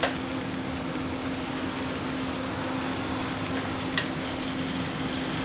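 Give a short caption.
A metal spoon clinks a few times against a stainless steel bowl as meat filling is scooped out, over a steady hiss and a low steady hum.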